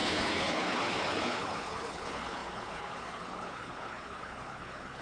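A road vehicle's engine and tyres, loudest at first and fading steadily after about a second and a half as it moves away.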